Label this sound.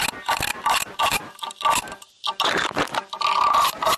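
scraping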